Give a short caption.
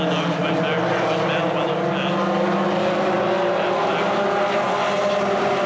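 Short tracker race cars' engines running hard on a dirt oval, several at once, their pitch rising and falling as the cars go down the straights and lift for the turns.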